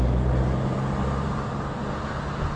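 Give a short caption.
A motor vehicle passing.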